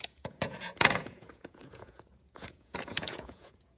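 Clear packing tape being ripped off a cardboard shipping box in several short tearing rasps, the loudest about a second in and another run near three seconds.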